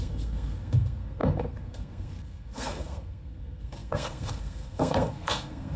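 Hand work on a wooden tabletop: a short scraping rub about two and a half seconds in, and several sharp knocks of tool or wood against wood, three of them close together near the end.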